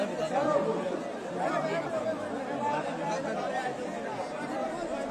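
Chatter of several men's voices talking at once, with no single clear speaker.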